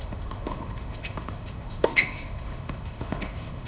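Tennis ball bouncing and being struck on an outdoor hard court, with scattered light footstep and shoe scuffs; two sharp pops about two seconds in are the loudest sounds.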